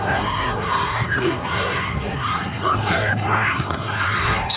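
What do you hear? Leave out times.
Many voices yelling at once from the sidelines, a continuous tangle of overlapping shouts during a youth football play.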